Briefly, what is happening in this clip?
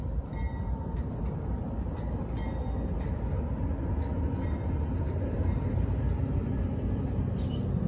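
Freight train led by a GE diesel locomotive.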